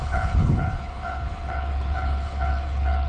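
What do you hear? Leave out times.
Japanese level-crossing warning bell ringing in a steady pulsing pattern as a five-car KiHa 40/47 series diesel railcar train approaches.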